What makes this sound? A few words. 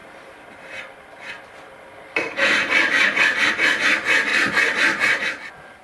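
metal file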